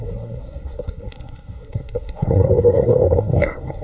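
Muffled underwater sound heard through a camera's waterproof housing: a low rushing surge swells about two and a half seconds in and lasts about a second, with faint clicks and ticks in the quieter stretch before it.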